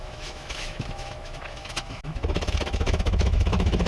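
Old joint compound being scraped off a drywall seam by hand in rapid back-and-forth strokes. The scraping starts a couple of seconds in and gets louder.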